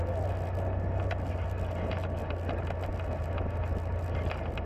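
UTV engine running at a steady drone while the vehicle drives along a dirt trail, with tyre and trail noise and scattered sharp clicks and rattles from the machine jolting over the rough ground.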